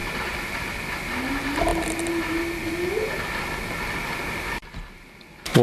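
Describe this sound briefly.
Night insect chorus, a steady high chirring.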